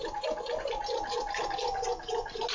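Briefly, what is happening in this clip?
Electric sewing machine running a straight stitch through card.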